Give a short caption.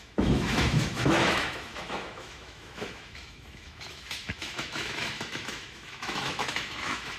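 Plastic stretch wrap crinkling and tearing as it is pulled off a tall equipment cabinet.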